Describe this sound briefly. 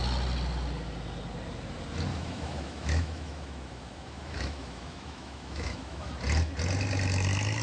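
Logging truck engine revving as it pushes through a river.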